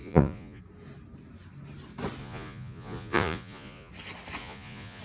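A sharp knock about half a second in and two softer knocks later, tableware being handled on a table, then a paper napkin rustling near the end.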